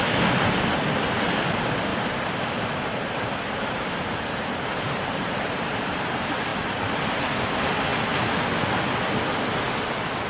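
Sea surf washing against a rocky shoreline, a steady rush of noise that swells and eases slightly as the waves come in.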